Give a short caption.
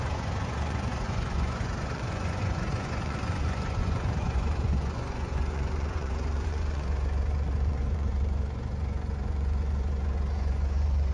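Toyota 1KZ-TE 3.0-litre four-cylinder turbo diesel idling steadily.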